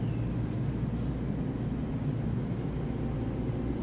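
EMU3000 electric multiple unit pulling out of the platform, a steady low rumble of the cars rolling past. A brief high falling tone sounds at the very start.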